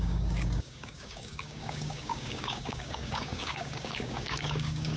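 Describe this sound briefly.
A dog biting and chewing a treat.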